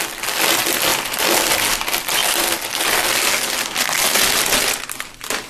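Crinkling plastic: a clear plastic bag packed with smaller bags of diamond-painting drills being handled, in irregular rustles that thin out near the end.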